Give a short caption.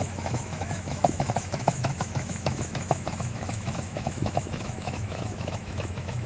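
Hoofbeats of two horses walking on hard, dry sandy ground: an irregular, overlapping clip-clop.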